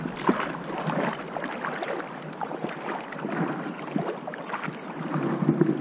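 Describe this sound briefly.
A river running, with wind on the microphone and scattered short clicks and knocks.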